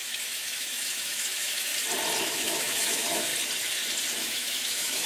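Flour-coated pork chops shallow-frying in hot vegetable oil in a wok over medium-high heat: a steady sizzle that swells a little about two seconds in and again near the end.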